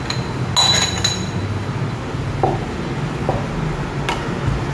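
A wooden rolling pin rolling out a ball of luchi dough on an oiled wooden board, with a few soft knocks. A sharp ringing clink comes about half a second in, with a smaller one just after.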